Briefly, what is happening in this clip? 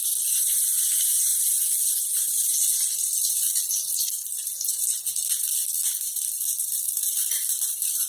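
Semolina batter and oil sizzling steadily in a nonstick frying pan, with a few soft taps and clicks as potato filling is pressed down onto the cutlet.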